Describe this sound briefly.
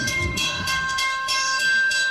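Level crossing's mechanical warning bell ringing rapidly and evenly as the crossing activates and the boom gates lower.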